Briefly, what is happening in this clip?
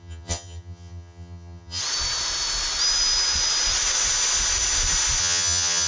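A few sharp metallic taps.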